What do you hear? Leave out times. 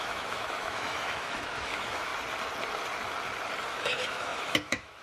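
Chuck roast with onions and garlic sizzling as it sears in the pot of a Cuisinart 3-in-1 multicooker.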